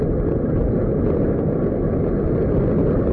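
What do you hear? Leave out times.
An off-road vehicle driving on a rough gravel dirt road, heard from on board: the engine's steady hum over the rumble and rattle of the tyres and body on the uneven surface.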